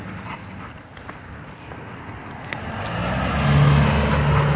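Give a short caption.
Footsteps of a person and a leashed dog on pavement, faint and scattered.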